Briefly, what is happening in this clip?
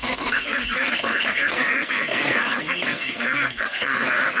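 A flock of ducks calling.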